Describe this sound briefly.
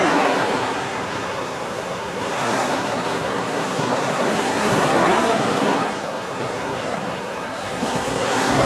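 Small ocean waves breaking and washing up a sandy beach.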